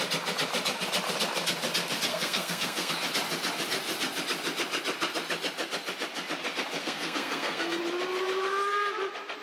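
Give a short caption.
Steam train running with a rapid, steady beat that grows louder.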